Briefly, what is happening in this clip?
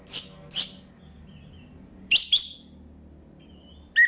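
Orange-headed thrush (anis merah) singing in full voice.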